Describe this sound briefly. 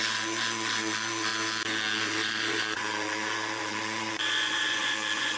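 A cordless drill runs briefly as it bores a starter hole in a wooden panel.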